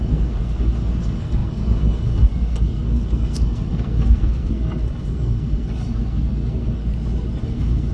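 Inside the cabin of a Jeju Air Boeing 737 taxiing: a steady low rumble of the jet engines and the rolling airframe, with a faint steady high tone above it.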